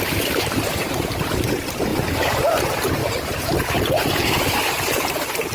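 Small waves lapping and trickling over rocks in shallow seawater at the shoreline, a steady wash of water.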